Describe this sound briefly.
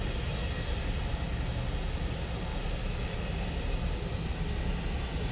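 Seaplane engine running steadily, a continuous low drone.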